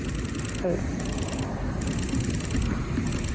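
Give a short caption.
Steady outdoor background noise.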